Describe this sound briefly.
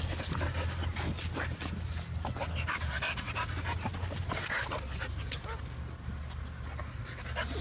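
A dog panting and sniffing hard, with many short rustles and clicks as it noses through dry grass and rocks.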